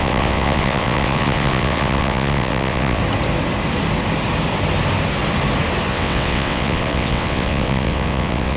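Steady low rumble with a hiss over it, even throughout, and faint thin high tones coming and going.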